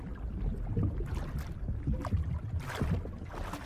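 Water sound: a low, steady rumble of moving water with several brief swishes.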